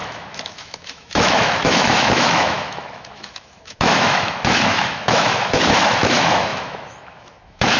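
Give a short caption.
Blank gunfire in a staged firefight: about nine loud single shots at uneven intervals, some in quick pairs, each leaving a long echoing tail.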